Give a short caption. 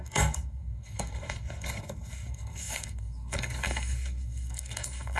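Clear plastic binder sleeve pages rustling and crinkling as photos are slid into the pockets and pages are handled, over a low hum.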